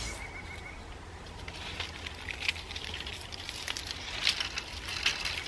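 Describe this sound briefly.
Cedar bark being pulled and torn off a tree trunk by hand: scattered soft crackles and snaps over a low steady rumble.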